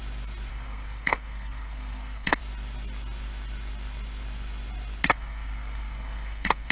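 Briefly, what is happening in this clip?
Computer mouse button clicking.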